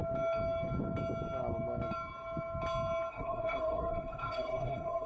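A steam locomotive's bell ringing steadily, struck about every half to one second so that its ringing overlaps into one continuous sound. Low crowd voices murmur underneath.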